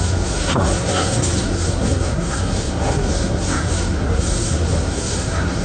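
Whiteboard eraser wiping across the board in repeated rubbing strokes, with one sharp knock about half a second in.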